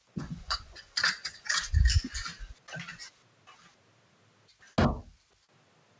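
Steel-tip darts clicking and knocking as they are pulled from a bristle dartboard. About five seconds in, a single dart hits a board with a sharp thud.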